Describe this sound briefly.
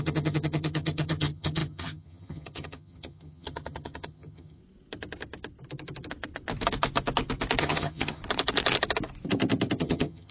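Hammer driving nails into bamboo strips and a wooden block.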